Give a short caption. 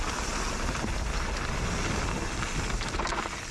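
Bird Aeris 145 mountain bike riding fast down a rough trail: tyres rolling over the surface and the bike rattling, with a few sharp knocks from bumps, under heavy wind rumble on the GoPro's microphone.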